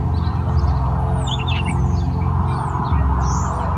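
Small birds chirping: short, high, falling chirps that come more often from about one and a half seconds in, over a steady low rumble.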